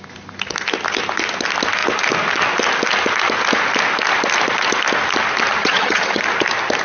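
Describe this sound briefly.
Applause.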